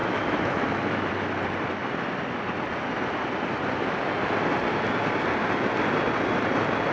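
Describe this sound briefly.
Motorcycle riding at speed on a mountain road.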